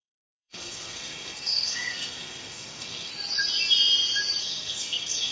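Forest ambience: several birds chirping over a steady hiss, starting just under a second in and getting quieter near the end.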